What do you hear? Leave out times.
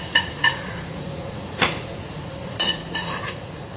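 A metal spoon clinking and scraping against a granite-coated wok as fried garlic is scooped out of the hot oil and tapped off into a small glass bowl. About eight sharp clinks with a short ring.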